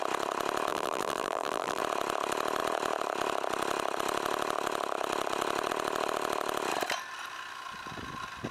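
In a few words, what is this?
chainsaw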